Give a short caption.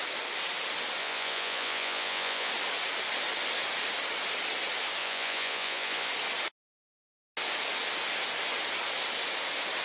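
Steady rushing of whitewater: a river running high on a dam release, pouring over a rocky ledge into a churning hole.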